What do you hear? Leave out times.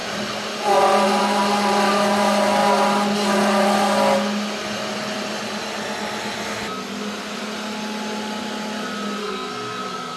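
CNC 3040 router V-carving plywood: the spindle runs while the stepper motors whine through the carving moves.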